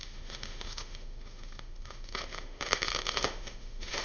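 Plastic bubble mailer crinkling and crackling as a hand presses and slides over it, in irregular bursts that are loudest a little past two seconds in and again near the end.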